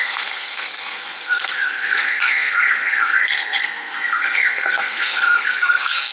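Outdoor ambience with a steady high-pitched insect drone, warbling chirps, scattered sharp clicks and knocks, and a brief hiss about six seconds in.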